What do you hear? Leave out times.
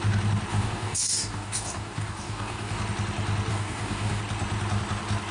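Tuned Suzuki Axelo single-cylinder four-stroke engine idling through its stock exhaust, very smooth and even. The steady idle shows none of the hanging or surging idle that tuned builds with aftermarket cams tend to have.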